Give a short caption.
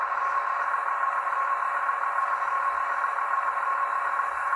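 Steady whine of the small electric drive of a scale RC truck crane as the boom slews and lowers its load, holding one pitch throughout.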